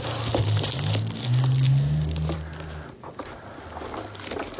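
Scissors cutting into cardboard packaging, with crunching and crinkling and a few sharp snips. A low hum runs for about a second and a half in the middle.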